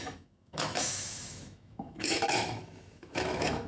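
Aluminium pressure cooker being opened: a short hiss of leftover steam let out by hand, fading over about a second, then metal clanking and scraping as the lid is worked loose and lifted off.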